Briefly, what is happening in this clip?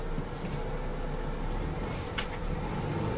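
Mercedes-Benz Citaro C2 city bus running.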